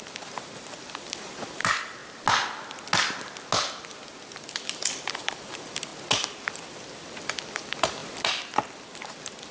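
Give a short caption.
Hatchet chopping and splitting wood on a stump chopping block.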